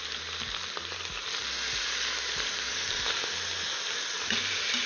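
Pork chunks searing in hot olive oil in an Instant Pot's stainless steel inner pot on high sauté: a steady sizzle that gets louder about two seconds in as the pieces are turned. Metal tongs click against the meat and pot a few times.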